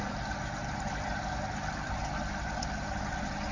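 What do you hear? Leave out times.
A steady low mechanical hum from a running machine, even throughout.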